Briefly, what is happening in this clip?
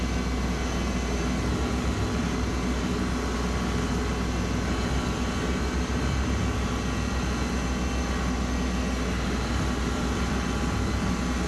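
Kubota L3302 tractor's three-cylinder diesel engine running steadily under load, driving a rotary cutter through tall grass and weeds.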